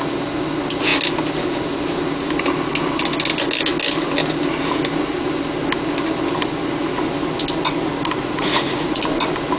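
Computer mouse being scrolled and clicked: scattered light clicks and ticks, a couple about a second in, a quick flurry around the middle and a few more near the end, over a steady low hum.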